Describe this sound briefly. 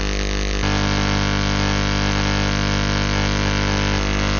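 A steady, loud machine hum with several held tones stacked over a low drone.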